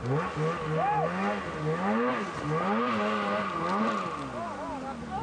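Distant two-stroke snowmobile engine revving up and down again and again while the sled is stuck in deep snow, fading near the end.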